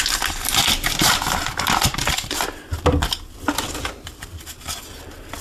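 A baseball-card pack wrapper being torn open and crinkled by hand for about three seconds, then fainter handling of the stack of cards taken from it.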